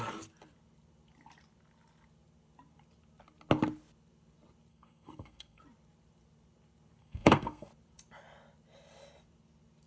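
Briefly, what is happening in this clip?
Knocks on a wooden tabletop.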